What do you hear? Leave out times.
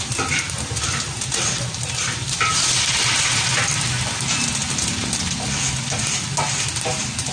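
Oil in a wok sizzling and crackling steadily as sugar-coated banana lumpia rolls (turon) shallow-fry on low heat, with louder spells of crackling now and then.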